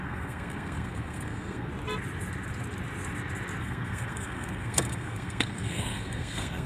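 Steady low hum of a vehicle engine running at idle, with a few light clicks and ticks, the loudest about four and a half seconds in, as wires are handled at the car's fuse box.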